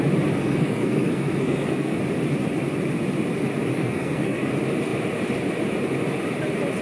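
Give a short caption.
Jet airliner's engines and wheels rumbling, heard inside the cabin during the landing roll on the runway.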